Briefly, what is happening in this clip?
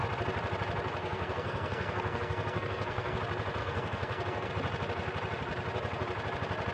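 Small fishing boat's engine running steadily while trolling, an even drone with a steady hum.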